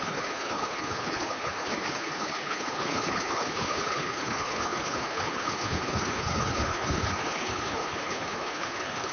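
Swat River running fast and churning: a steady rush of turbulent water.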